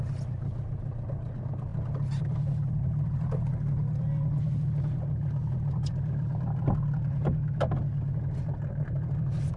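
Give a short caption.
A 30-horsepower outboard motor running steadily on a small dinghy.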